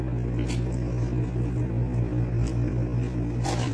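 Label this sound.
paper packaging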